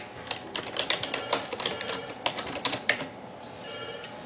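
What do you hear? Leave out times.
Typing on a computer keyboard: irregular key clicks.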